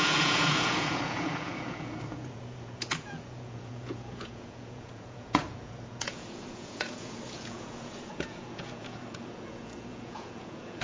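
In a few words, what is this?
food processor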